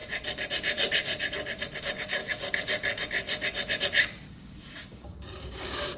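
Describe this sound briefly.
A wire wheel in a drill spins against the metal chuck of an antique bit brace.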